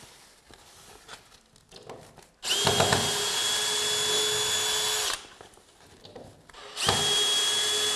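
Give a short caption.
Cordless drill-driver backing screws out of timber roof battens.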